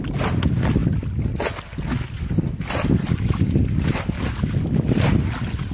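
Muddy shallow water splashing and sloshing as a plastic bucket is scooped through it, repeated splashes about once a second, over a steady low rumble of wind on the microphone.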